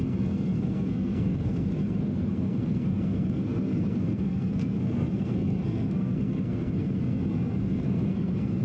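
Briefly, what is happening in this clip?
Steady cabin noise inside a Boeing 737-800 descending on approach: a constant low rush of airflow and hum from the CFM56 turbofan engines.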